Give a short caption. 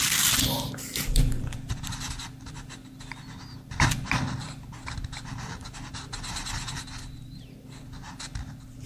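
Felt-tip marker scratching on paper close up as a mandala is coloured in, in short strokes with quiet gaps. There are louder stretches of scratching and paper rustling a few times.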